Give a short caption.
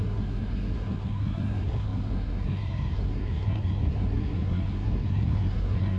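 1993 GMC Sierra K1500 pickup's engine idling, a steady, even low rumble.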